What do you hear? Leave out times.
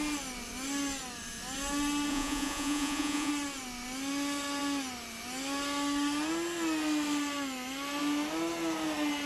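Electric ducted-fan jet engines of RC model airliners whining, the pitch rising and falling over and over as the throttle is worked.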